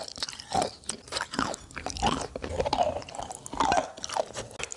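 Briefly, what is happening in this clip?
Close-miked chewing of wet chalk coated in paste: a dense, steady run of small crunches and wet mouth clicks.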